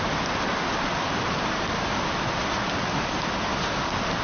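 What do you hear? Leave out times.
A fast-flowing river in spate.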